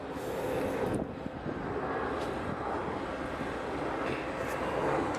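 Airbus A400M's four turboprop engines running as the aircraft taxis and turns on the runway: a steady propeller drone with a faint hum in it.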